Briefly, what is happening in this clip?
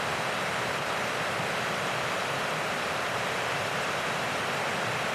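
A small stream cascading over a series of low rock ledges: a steady, unbroken rush of falling water.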